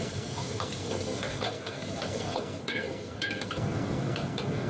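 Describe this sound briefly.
Chopped vegetables sizzling as they are stir-fried in a wok, with a steel ladle scraping and knocking against the pan in sharp, irregular clinks.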